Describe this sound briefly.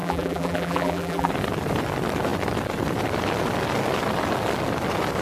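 Steady rushing roar of floodwater pouring through a dam's open spillway gates.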